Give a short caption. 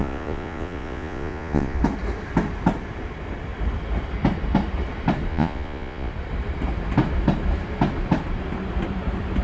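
Class 444 Desiro electric multiple unit pulling out of the station. A steady low rumble runs throughout, with repeated sharp clicks as its wheels pass over rail joints and points.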